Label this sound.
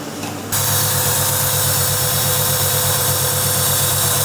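nebulizer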